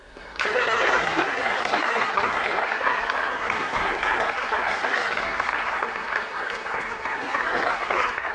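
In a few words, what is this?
applause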